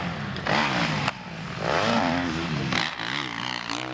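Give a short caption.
Motocross dirt bike engines revving hard, their pitch rising and falling as the riders work the throttle over the track's jumps.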